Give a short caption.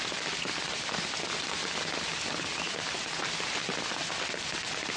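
Steady rain falling on shallow puddles and wet ground: an even hiss made up of many separate drop ticks.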